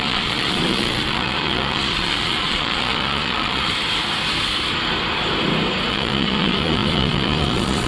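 Homemade stone-dressing machine running: a gang of many cutting discs on one motor-driven shaft, like a multi-blade wall chaser, grinding grooves into a stone block under a water spray. A steady grinding noise with a low motor hum beneath.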